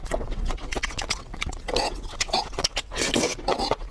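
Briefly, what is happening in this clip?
Close-miked eating sounds: wet chewing and slurping of enoki mushrooms and crab sticks in chili sauce, with many small smacking clicks.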